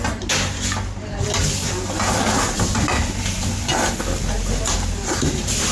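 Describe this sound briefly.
Eating and serving noises: a metal ladle knocking and scraping in a metal ramen pot and chopsticks against a bowl, with three sharp clinks.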